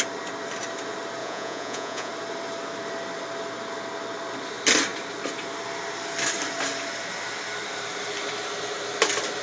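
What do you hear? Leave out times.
Dell rack server's bank of cooling fans running with a steady hum, broken by a few clicks and knocks as the cover is unlatched and lifted off.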